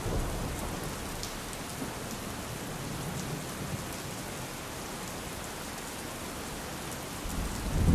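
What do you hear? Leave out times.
Thunderstorm: steady rain hissing, with thunder.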